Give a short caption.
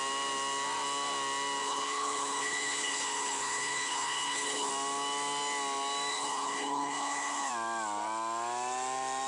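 Two-stroke handheld vacuum leaf blower running at high speed with a steady engine whine.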